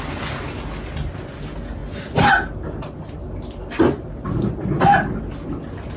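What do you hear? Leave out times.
Dog coughing: three short, sharp coughs.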